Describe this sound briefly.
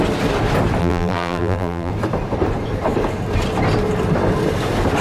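Railroad passenger coaches rolling past close by: a steady rumble of steel wheels on the rails, broken by irregular clicks and clacks as the wheels cross rail joints.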